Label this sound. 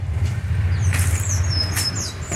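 bird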